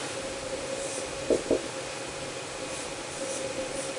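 Marker pen writing on a whiteboard: faint scratchy strokes, with two short taps about one and a half seconds in.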